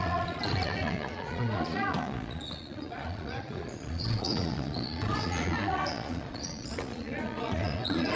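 Basketball game in play on a gym's hardwood court: the ball bouncing on the floor amid indistinct shouts and chatter from players and spectators, echoing in the large hall.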